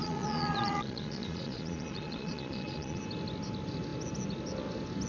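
RC model plane's motor whining overhead, a thin steady tone that sags slightly in pitch and fades about a second in, with many small birds chirping in quick falling calls and a steady rumble of wind on the microphone.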